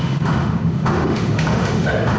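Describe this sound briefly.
Indistinct voices talking, with a few soft knocks over a low background hum.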